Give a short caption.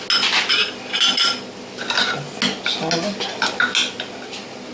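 Metal cutlery clinking and scraping against ceramic bowls and plates as food is served out.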